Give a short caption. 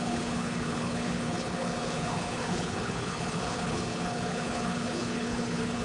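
Injection moulding machine running with its stack mold clamped shut mid-cycle.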